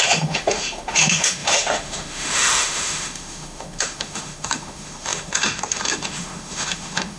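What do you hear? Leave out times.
Irregular small clicks and rustles of hands working electrical wires and a plastic cable gland into an electric motor's terminal box.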